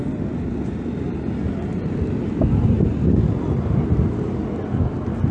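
Wind buffeting the phone's microphone as a loud, uneven rumble that swells about two and a half seconds in, over the chatter of a crowd.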